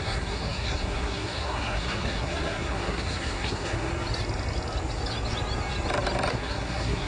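A flock of perched swallows twittering: many short, high chirps overlapping continuously, over a steady low rumble. A short louder burst of another sound comes about six seconds in.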